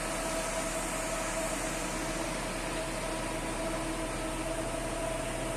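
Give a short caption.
FIRATLINE Compact 5FRC tandem automatic bus wash running, with a bus moving slowly through it: a steady mechanical drone with a constant whine.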